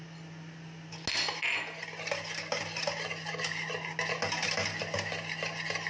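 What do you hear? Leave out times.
Wire balloon whisk beating thick cooked milk cream in a stainless steel saucepan, the wires clicking and scraping rapidly against the pot.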